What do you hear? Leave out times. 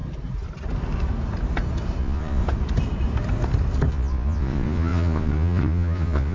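Air compressor running steadily, inflating a tubeless mountain-bike tyre freshly plugged with a repair strip.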